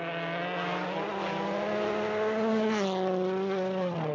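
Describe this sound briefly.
2017 Ford Fiesta WRC rally car's 1.6-litre turbocharged four-cylinder engine accelerating hard, revs rising through the gears as it approaches.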